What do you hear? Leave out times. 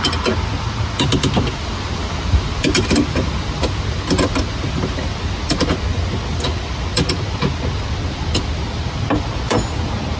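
Small metal clinks and clicks of a wrench and cable ring terminals being handled while the leads are unbolted from a battery shunt.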